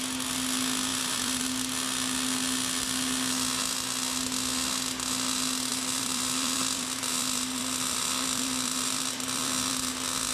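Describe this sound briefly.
A power tool motor running steadily without a break, a constant hum under a strong high hiss.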